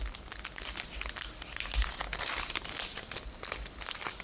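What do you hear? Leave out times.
Foil wrapper of a 2011-12 Panini Contenders hockey card pack being torn open and crinkled by hand.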